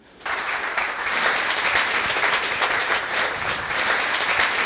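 Audience applauding, beginning about half a second in as a dense, even patter of many hands clapping.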